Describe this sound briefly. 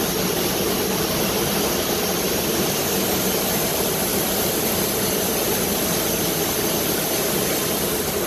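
Amada FO CO2 laser cutting machine running while it cuts steel plate: a loud, steady, even rush of machine noise with faint steady hum tones underneath.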